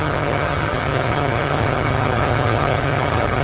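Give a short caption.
Wood-Mizer portable sawmill running steadily, a low hum with a steady higher whine over it, and a few light knocks as slabs are handled.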